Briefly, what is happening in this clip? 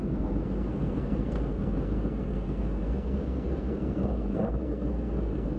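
Honda CBR1000RR-R Fireblade SP's inline-four engine idling steadily through an SC Project exhaust with the catalytic converter deleted, a loud, even rumble.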